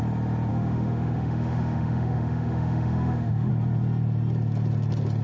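Vehicle engine running at a steady cruise, with a small shift in the engine note about halfway through.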